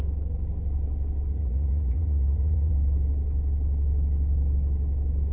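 Vehicle engine idling while stationary, a steady low rumble heard from inside the cabin.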